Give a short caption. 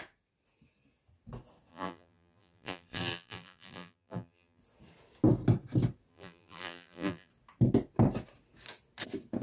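Hammer striking a plastic pry wedge driven in behind a painted wooden window casing to pry the trim off the wall.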